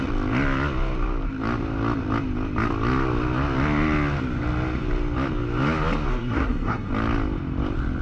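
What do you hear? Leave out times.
Off-road trail motorcycle engine revving up and down over and over as it is ridden hard over rough ground, with clattering knocks from the bike jolting over the terrain.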